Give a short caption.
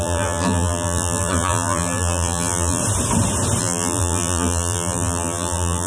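Chopped onion frying in a pan on a gas hob over a steady hum.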